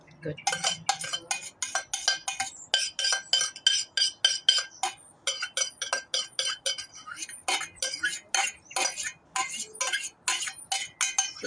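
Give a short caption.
A metal spoon clinking and scraping against the inside of a stainless steel pot as food is spooned out. The clinks come fast and ring briefly.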